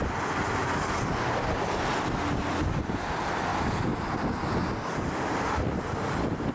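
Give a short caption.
Steady highway traffic noise from cars and a bus passing, with wind buffeting the microphone in irregular gusts.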